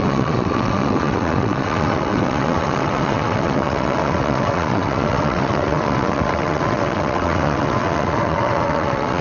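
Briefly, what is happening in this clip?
Electric dirt bike's motor whining under a steady rush of wind and tyre noise, the whine climbing in pitch as the bike gathers speed.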